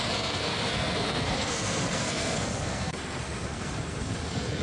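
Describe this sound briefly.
Ocean surf washing onto a rocky shore, with wind on the microphone.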